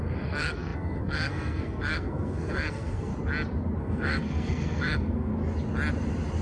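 A duck quacking in a steady series, about nine quacks at a little over one a second, ending about five and a half seconds in, over a steady low rumble.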